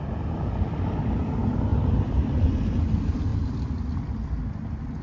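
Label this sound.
vehicle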